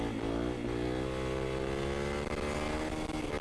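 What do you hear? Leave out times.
2015 Honda CRF250L's single-cylinder four-stroke engine pulling hard in a wheelie, its pitch climbing steadily as the revs rise toward the red line.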